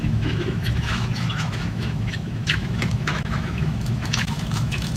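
Jollibee Chickenjoy fried chicken being torn apart by hand and chewed: the crispy skin crackles in short, irregular snaps, over a low steady hum.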